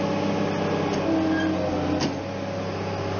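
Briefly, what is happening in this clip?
Tractor engine running steadily while pulling a Schuler vertical feed mixer along the barn alley, a constant low hum.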